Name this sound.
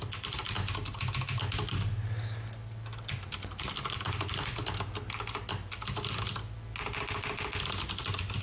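keyboard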